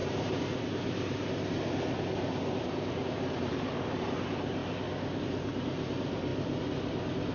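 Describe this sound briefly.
Multirotor drone's propellers and motors running steadily: a constant buzzing hum of fixed pitch with an even hiss over it.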